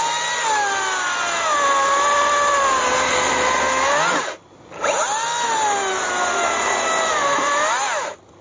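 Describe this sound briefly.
Makita 36 V (twin 18 V battery) brushless chainsaw cutting through a fallen log about a foot across. It runs in four long bursts with short breaks between them. Its electric whine dips in pitch as the chain bogs down in the wood and climbs back up.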